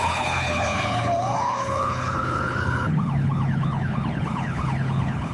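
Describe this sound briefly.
Fire engine sirens wailing, several overlapping and rising and falling out of step, over the rumble of the trucks' engines as they pass.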